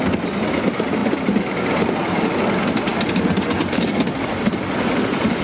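A 5-inch gauge miniature steam locomotive hauling a ride train along a raised track: steady, quick exhaust chuffing with the rattle of the wheels on the rails.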